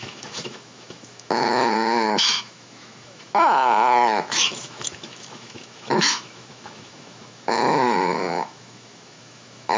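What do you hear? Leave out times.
Pomeranian vocalizing to get her ball thrown.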